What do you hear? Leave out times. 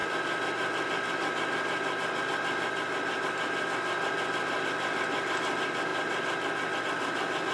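Vertical milling machine running.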